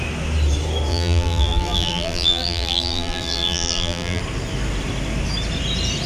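Small birds chirping, with short high calls clustered in the middle and again near the end. Under them, the low rumble of a passing train fades out about one and a half seconds in.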